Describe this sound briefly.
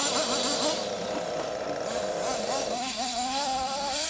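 Small nitro glow engines of radio-controlled monster trucks revving up and down as they are driven, the pitch rising and falling again and again with the throttle.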